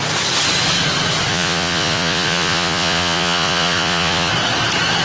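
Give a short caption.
Steady outdoor background noise: a low drone under an even hiss.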